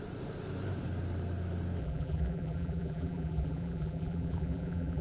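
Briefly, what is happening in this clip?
Vehicle engine running steadily while on the move. Its pitch rises slightly.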